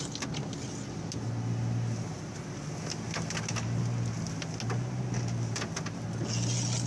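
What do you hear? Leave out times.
Car driving slowly, heard inside the cabin: a steady low hum of engine and tyres.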